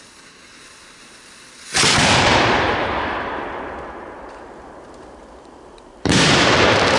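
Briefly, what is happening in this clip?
100mm gold crackling willow firework shell.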